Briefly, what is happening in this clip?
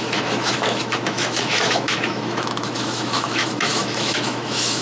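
Cardstock being handled: an embossed card panel rubbed and slid against a card base, giving a run of short, irregular dry scrapes and rustles.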